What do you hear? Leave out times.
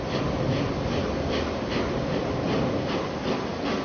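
Peppercorn A1 steam locomotive Tornado, a three-cylinder Pacific.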